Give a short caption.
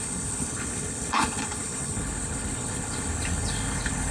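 Night insects, crickets, chirring steadily in a high, even drone.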